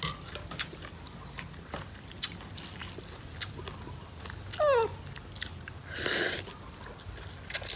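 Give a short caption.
Close-up chewing and biting as a baby macaque munches small round fruits: many small wet clicks.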